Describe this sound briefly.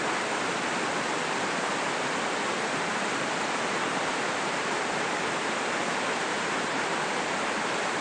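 Water rushing steadily down a wide, stepped cascade of rock ledges into a pool below: a loud, even waterfall roar with no breaks or changes.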